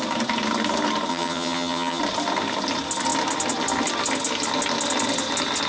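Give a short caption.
Water running from an outdoor tap into a plastic basin: a steady splashing stream.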